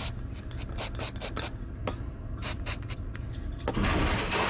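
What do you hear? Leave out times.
Aerosol carburetor cleaner (gum cutter) sprayed through a small carburetor jet to flush it out.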